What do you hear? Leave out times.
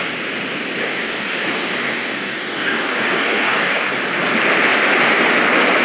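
Ocean surf.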